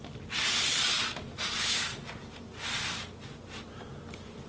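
Opened laptop chassis scraping across a tabletop as it is turned around, in three rubbing strokes. The first stroke, about half a second in, is the longest and loudest.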